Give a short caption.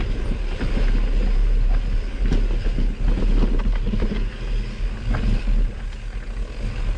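Wind rushing over the microphone of a camera riding on a mountain bike going down a trail, with a heavy rumble and many quick clicks and rattles from the tyres and bike over rough ground.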